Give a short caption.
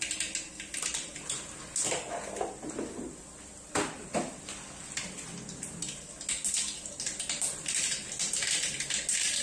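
Mustard seeds popping and spluttering in hot oil in an aluminium kadai while tempering.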